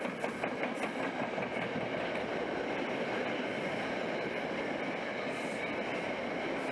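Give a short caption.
NJ Transit electric-hauled commuter train approaching and passing close by: a steady loud rush of wheels on rail.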